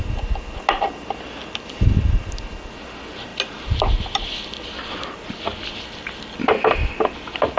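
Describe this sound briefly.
Light metal clicks and ticks from an Allen key snugging the screws on an Atlas 10F lathe apron. Four dull thumps come as the cast-iron apron is handled and turned over on a wooden board.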